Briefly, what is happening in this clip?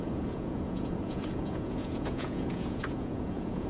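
Diesel locomotive standing and idling, a steady low rumble with an even engine hum.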